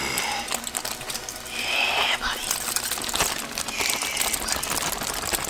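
Aluminium foil crinkling and crackling in the hands as a foil packet of saucy chicken is tipped and emptied into a bowl, with rapid dense crackles and a couple of brief brighter rustles about one and a half and three and a half seconds in.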